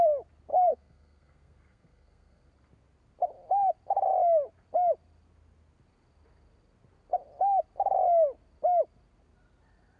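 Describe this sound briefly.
Spotted dove cooing.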